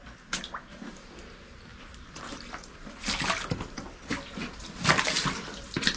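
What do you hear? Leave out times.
Boots wading through shallow creek water over loose rocks.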